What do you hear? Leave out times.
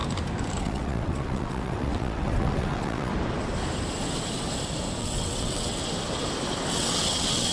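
Spinning reel's drag and gears whirring under the pull of a hooked fish.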